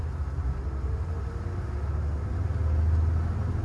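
Volvo Penta IPS diesel engines of a motor yacht throttling up under joystick control: a low engine drone that grows louder and a little higher about three seconds in, heard from the enclosed helm.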